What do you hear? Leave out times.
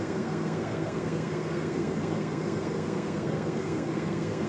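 Steady drone of a Cessna P210 Centurion's engine and propeller in flight, heard from inside the cabin, even in level throughout.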